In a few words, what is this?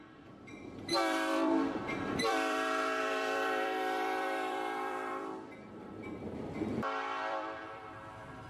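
train horn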